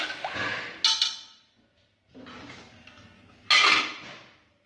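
Metal lid being set onto a metal cooking pot: three sharp clanks with a short ring, the loudest about four seconds in, and a softer steady hiss between them.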